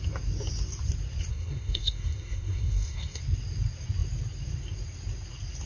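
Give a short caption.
Insects chirring in several steady high tones over a low rumble, with scattered small clicks and ticks.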